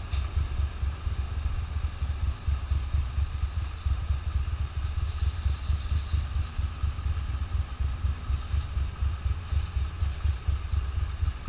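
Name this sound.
motorcycle engine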